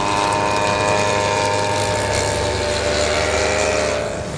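Engine and propeller of a large-scale radio-controlled Fokker Dr.I triplane on a low pass, running steadily with its pitch falling slowly as it goes by. The sound drops away shortly before the end.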